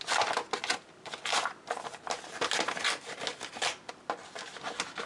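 A paper envelope torn open by hand: a series of short, uneven paper rips and rustles.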